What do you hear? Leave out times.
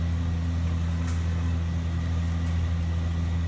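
Steady low machine drone from a running motor or engine, even in pitch and level throughout, with a few faint light clicks over it.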